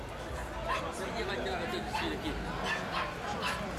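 Several people talking at once: a hubbub of market chatter, with no single voice standing out.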